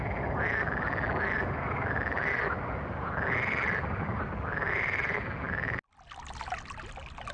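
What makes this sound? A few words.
tiger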